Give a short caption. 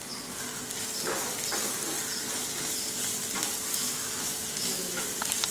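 Chopped onions and green chillies with spice powders sizzling in oil in a non-stick frying pan while a wooden spatula stirs them, with scattered scrapes and taps of the spatula on the pan.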